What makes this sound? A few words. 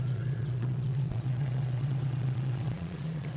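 tuk tuk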